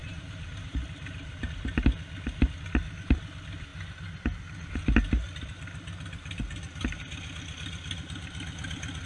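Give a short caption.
Motorcycle engine idling with a steady low rumble, under frequent short knocks and bumps from the camera being handled.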